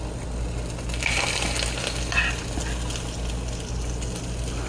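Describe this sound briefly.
Chaffle batter sizzling faintly on the hot plates of mini waffle makers while a metal spoon scrapes and spreads batter, with a few light spoon clicks.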